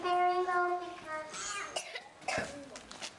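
A young child's voice speaking with drawn-out, held words, then several short sharp noises in the second half.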